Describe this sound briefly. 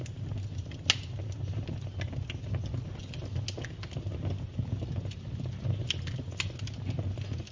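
Burning wood logs crackling steadily over a low rumble.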